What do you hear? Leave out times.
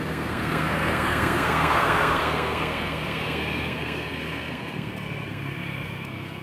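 Motor vehicle engines running and passing.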